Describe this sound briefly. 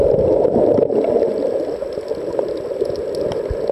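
Muffled underwater noise picked up by a submerged camera: a steady, rushing hum of water with a few brief low thumps now and then.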